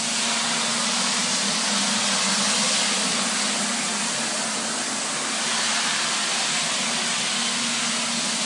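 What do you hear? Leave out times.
Nilfisk BA531D walk-behind scrubber dryer running steadily: an even motor-and-suction hiss with a steady low hum underneath, swelling and easing only slightly.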